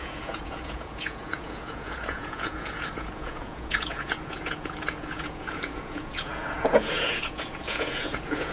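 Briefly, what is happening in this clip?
Close-miked chewing and biting of sugar-topped French toast.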